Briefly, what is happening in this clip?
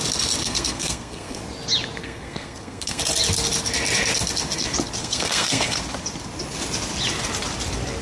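Ferrets scampering and scrabbling through dry leaves and gravel.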